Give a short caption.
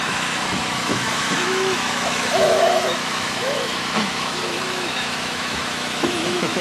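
Outdoor playground sound: short wordless vocal sounds from young children over a steady low mechanical hum.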